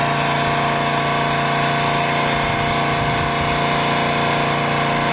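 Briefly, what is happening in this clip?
1970 Plymouth Cuda's 340 Six Pack V8 (three two-barrel carburettors) held at high, steady revs during a burnout with the rear tyres spinning.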